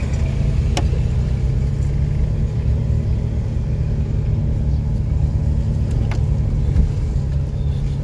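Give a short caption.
Street traffic: a steady low engine rumble of motor vehicles, with a few brief clicks.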